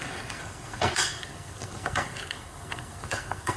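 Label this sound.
transmission parts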